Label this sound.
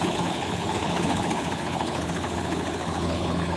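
combine harvester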